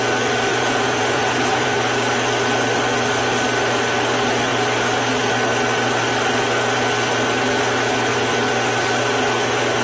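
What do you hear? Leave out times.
A loud, unchanging mechanical drone: a steady low hum with a thin whine above it and a noisy hiss over everything.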